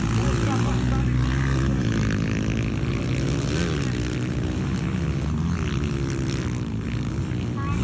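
230cc motocross dirt bike engines running close by, the revs rising and falling several times.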